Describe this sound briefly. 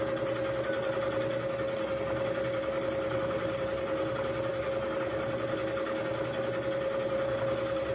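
Bridgeport vertical milling machine's spindle running with a steady whine while an end mill cuts flats on the part.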